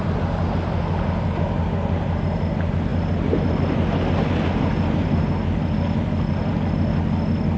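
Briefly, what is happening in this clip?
Ship machinery heard across the water: a steady low drone with several held low tones, unchanging throughout.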